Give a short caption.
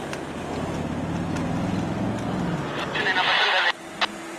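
Audi RS6 Avant's twin-turbo V8 revving, rising and falling.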